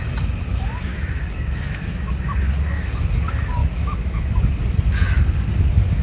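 Crows cawing twice, over a steady low rumble and short faint chirps.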